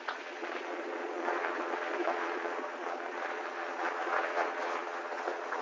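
Bicycle tyres rolling over loose gravel: a steady crunching crackle with many small pops of stones.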